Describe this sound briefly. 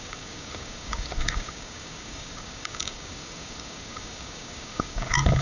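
Scattered sharp clicks and crunches underwater from fish feeding on bait among stones on a riverbed.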